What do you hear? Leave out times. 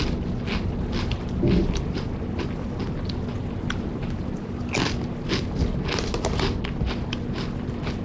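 A person biting and chewing crunchy wavy potato chips close to a microphone: irregular bursts of crisp crunching in clusters, with short pauses between mouthfuls. A faint steady hum runs underneath.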